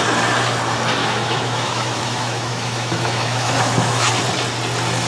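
Gantry of a 6x12 Avid CNC router pushed by hand along its Y-axis rails, the linear bearing blocks rolling on the rails with a steady, even noise. One bearing block has a burst bearing, yet with the gantry's weight on it the sound gives no clear sign of the failure.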